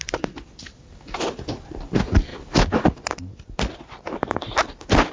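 Microphone being handled and passed between speakers: irregular thumps, knocks and rustling, the loudest knocks about two and a half seconds in and near the end.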